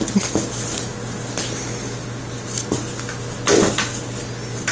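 Kittens playing on a collapsible fabric pop-up tent: scattered soft knocks and rustles as the tent's frame and fabric are batted about and shifted on carpet, with the loudest thump a little before four seconds in.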